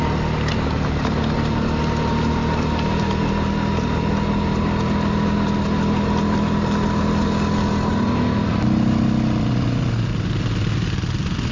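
ATV engine running steadily while riding a dirt trail, revving up briefly about nine seconds in and then easing off.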